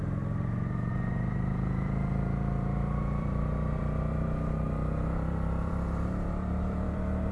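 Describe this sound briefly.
Kawasaki Vulcan 900 V-twin motorcycle engine pulling away.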